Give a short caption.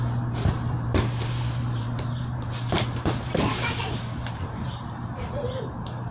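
Punches landing on a hanging heavy bag: an irregular string of sharp hits, some in quick flurries of two or three. Short voice sounds and children's voices come and go behind them.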